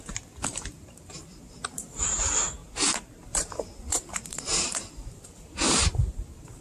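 Footsteps crunching on a gravel trail: a string of uneven crunches and scuffs, with one louder crunch about five and a half seconds in.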